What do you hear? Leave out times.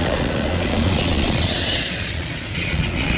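Norfolk Southern freight train's cars rolling past with a steady rumble and clatter of wheels on rail, and high-pitched wheel squeal that comes and goes.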